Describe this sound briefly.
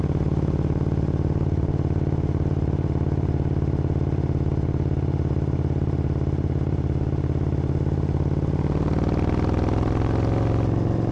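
Suzuki TL1000S 90-degree V-twin running through a Striker carbon aftermarket exhaust at a steady cruise.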